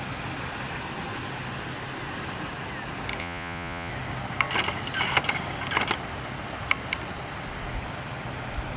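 Steady outdoor background hiss, with a quick flurry of sharp clicks about four and a half seconds in and a couple of lone ticks just before and after it.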